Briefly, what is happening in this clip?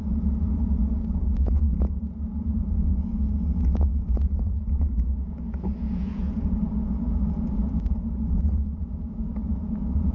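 Wind rushing over an action camera's microphone on a road bike riding at 30 to 40 km/h, a steady low rumble, with scattered short knocks as the bike goes over the road.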